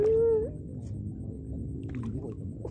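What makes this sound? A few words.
call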